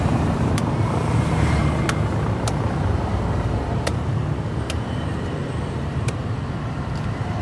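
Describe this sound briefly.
Road traffic: vehicles passing by.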